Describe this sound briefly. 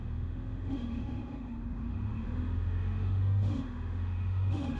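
CNG New Flyer transit bus, its Detroit Diesel Series 50G natural-gas engine idling with a steady low hum.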